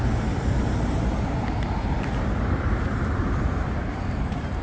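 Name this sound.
traffic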